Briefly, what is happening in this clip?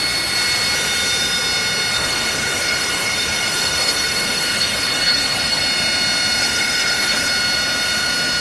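AV-8B Harrier II's Rolls-Royce Pegasus turbofan spooling up with a rising whine.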